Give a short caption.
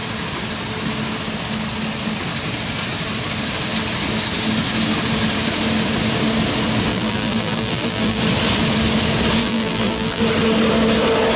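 Diesel locomotive hauling a train of oil tank wagons approaching, its engine running with a steady hum and the engine and wheel noise growing steadily louder as it draws near.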